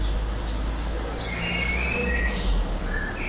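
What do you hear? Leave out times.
Birds calling in an orchard.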